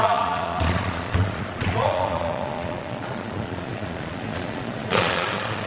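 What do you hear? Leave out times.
Basketball bouncing repeatedly on a wooden gym floor during a pickup game, with short high sneaker squeaks and players shouting to each other a few times, echoing in a large hall.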